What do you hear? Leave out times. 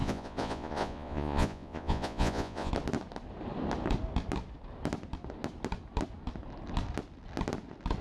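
Aerial fireworks display: shell bursts and crackling stars going off in a dense, continuous run of bangs and pops, with no pause.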